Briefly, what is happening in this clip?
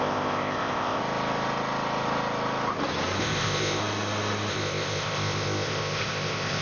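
Troy-Bilt Bronco riding lawn tractor's engine starting: a few clicks.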